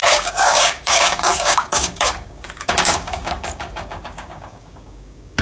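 Spoon scraping and stirring in a metal pan of jaggery melting in water, a quick run of scraping strokes over a fading sizzle for about three and a half seconds; then it goes quiet apart from two sharp knocks near the end.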